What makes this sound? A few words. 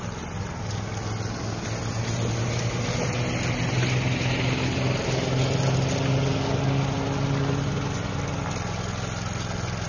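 rice transplanter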